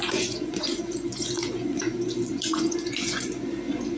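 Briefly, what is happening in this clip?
Fingers mixing rice into thin, watery chicken curry on a steel plate make soft wet squelches, with a few sharp clicks and some chewing. A steady low hum runs underneath.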